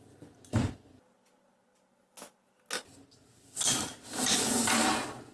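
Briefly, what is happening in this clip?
Wooden pencils being handled and swept off a sheet of drawing paper by hand: a few light clicks as pencils knock together.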